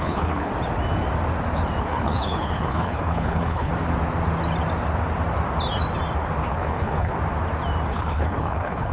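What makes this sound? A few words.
traffic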